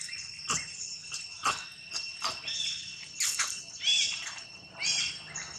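Insects drone steadily at a high pitch under scattered clicks and rustles in dry leaf litter. Two short chirping calls come about four and five seconds in.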